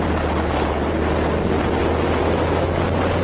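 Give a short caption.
Kawasaki Z1000's inline-four engine running at road speed, its note rising and falling with the throttle, under heavy wind noise on the microphone.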